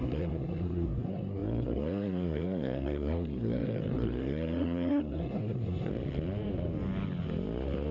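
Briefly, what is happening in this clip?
Motocross dirt bike engine running hard, its pitch rising and falling again and again as the throttle is opened and closed.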